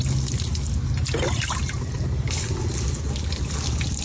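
Engine running steadily at low revs, a low even throb, with faint ticking and trickling sounds above it.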